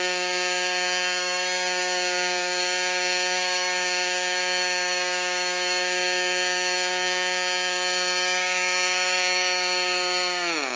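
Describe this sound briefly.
Freshly overhauled, modified K&B .61 two-stroke glow-fuel model airplane engine running steadily at high speed, driving its propeller with a buzzing drone.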